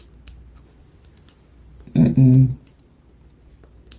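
A few faint, sharp clicks in the first half second, then a short murmured vocalization from a woman about two seconds in.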